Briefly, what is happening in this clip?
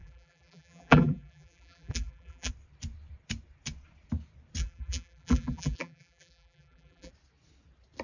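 Irregular knocks and clicks, coming in quick runs.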